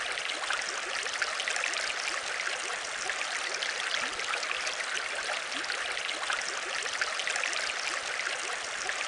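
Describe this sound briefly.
Aquarium water bubbling: a steady trickling hiss with many small pops, unchanging throughout.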